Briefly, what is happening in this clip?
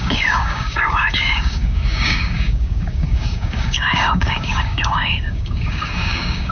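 A woman whispering.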